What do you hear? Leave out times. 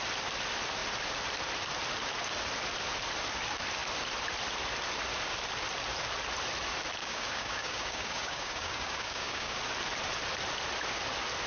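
Steady falling rain: an even hiss of rain with scattered individual drop ticks, recorded as a rain soundscape.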